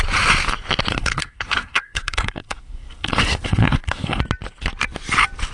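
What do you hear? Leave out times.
Scraping, rubbing and knocking of hands against a camera's housing and microphone as it is handled and adjusted, in irregular clusters of clicks and scrapes.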